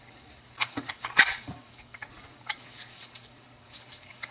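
Workshop handling noise as a threaded steel rod is fitted into a wooden tool handle: a quick cluster of sharp clicks and knocks about a second in, the loudest near the middle of the cluster, then a few light ticks.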